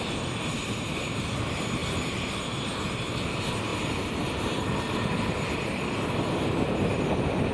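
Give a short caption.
Dassault Falcon business trijet taxiing, its turbofan engines running with a steady high whine.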